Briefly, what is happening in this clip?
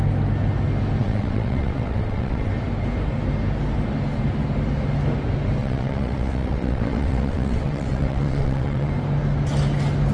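Railway station ambience.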